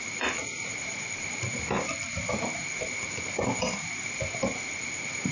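Computer keyboard keystrokes: a handful of short, irregular key clicks while text is typed, over a faint steady high-pitched hum.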